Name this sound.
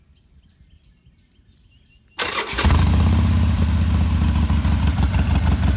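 motorcycle engine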